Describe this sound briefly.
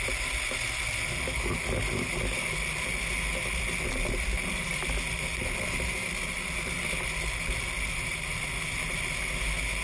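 Wind rushing over the camera microphone and wheels rolling on asphalt as drift trikes coast downhill at speed: a steady, rumbling rush with no engine.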